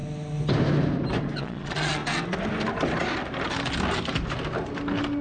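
Bulk-waste truck running with its hydraulics working as bulky trash is crushed and broken in the load. A dense crackling and splintering clatter starts about half a second in, over the engine hum, which rises in pitch under load.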